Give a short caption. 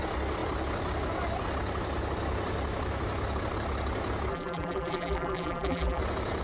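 Heavy tipper truck's diesel engine idling steadily, with a deep, even running sound.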